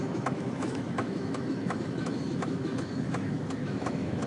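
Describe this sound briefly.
Regular ticking over a low, steady rumble.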